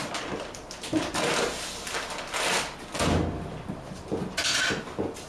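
Golden retriever puppies eating kibble from a shared metal bowl on a tile floor: irregular clinks and clatters of bowl and food, the loudest about three quarters of the way through.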